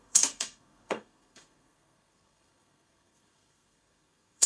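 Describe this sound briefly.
Slingshot with single TheraBand bands shooting steel balls at a target.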